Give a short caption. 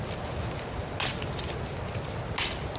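Large bushcraft knife chopping into small wood.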